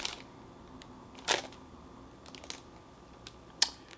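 Plastic packaging being handled: a short crinkle at the start, another about one and a half seconds in, light ticks between, and a sharp click near the end.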